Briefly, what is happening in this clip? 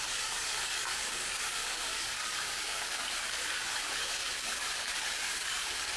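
Indoor mall fountain.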